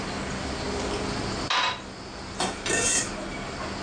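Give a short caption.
A few sharp knocks and clatters of hard objects being handled or knocked about.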